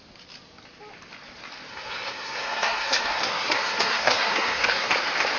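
Large arena audience applauding. It starts faint and swells to full applause about one and a half seconds in, with sharp individual claps close by.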